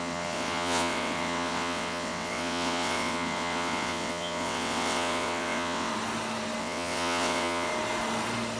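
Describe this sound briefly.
Shark Navigator upright vacuum cleaner running steadily on carpet, its motor tone wavering slightly as it is pushed back and forth.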